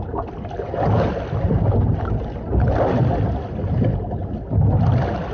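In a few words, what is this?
hull slap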